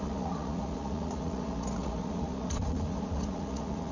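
A few faint computer keyboard and mouse clicks, scattered, with a short cluster near the middle, over a steady low hum.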